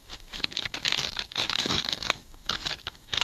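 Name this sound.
chips packet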